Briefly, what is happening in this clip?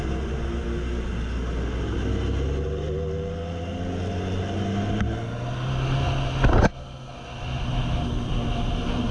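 Sport motorcycle engine ridden through traffic, its pitch climbing and falling repeatedly as it revs and shifts through the gears, over steady wind and road noise.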